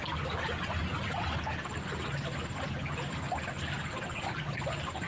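Water in a muddy drainage ditch flowing and trickling, a steady watery noise.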